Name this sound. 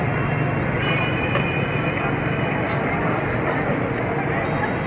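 train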